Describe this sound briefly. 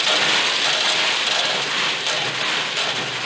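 A round-bodied steel tipping skip wagon on a narrow-gauge field railway being tipped to empty it.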